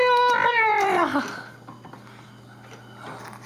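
A baby's high-pitched squeal, under two seconds long, wavering and then falling in pitch at the end.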